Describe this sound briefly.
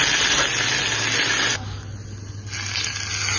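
Tempering of mustard seeds, urad dal, curry leaves and dried red chilli sizzling in hot oil in a small tadka pan.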